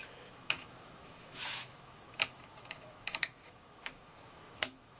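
Scattered sharp clicks and light knocks from a 1000-grit sharpening stone being fitted into the stone holder of a clamp-type knife-sharpening jig, with a short rush of noise about one and a half seconds in.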